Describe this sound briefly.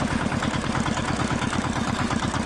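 Tractor engine running with a steady, even chug.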